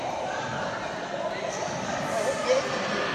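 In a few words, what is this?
crowd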